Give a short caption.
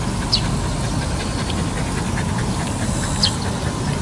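Gulls calling now and then across a mudflat, short scattered cries over a steady low background noise.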